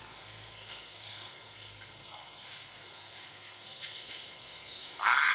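Common hill myna giving a run of short, high-pitched chirps and squeaks, then one loud, harsh call about five seconds in.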